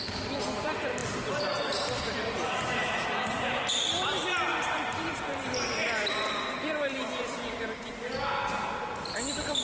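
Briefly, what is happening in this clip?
A basketball dribbling and bouncing on a gym floor during a game, with players' voices echoing in a large hall.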